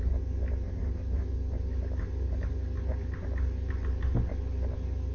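Light tapping and scratching of a stylus writing on a tablet, in many faint short strokes, over a steady low hum.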